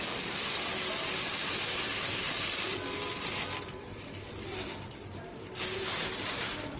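Plastic spatula stirring a wet rice, tomato and herb stuffing in a pot: a soft, steady rustling that drops away about two and a half seconds in, with a sharp thump near the end.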